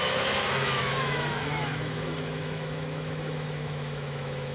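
Land Rover Defender 110's 3.5-litre V8 engine pulling under throttle through snow, with a steady engine note.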